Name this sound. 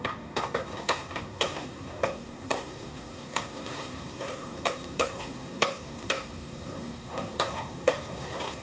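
stir-frying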